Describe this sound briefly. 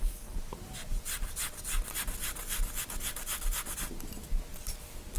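Thin quilling paper strip being drawn across a needle tool and between fingers to soften it into a curve: soft, irregular scratchy rubbing.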